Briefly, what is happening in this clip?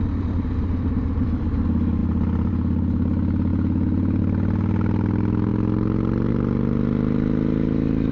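Cruiser motorcycle engine pulling hard under acceleration onto a highway, its note climbing in pitch.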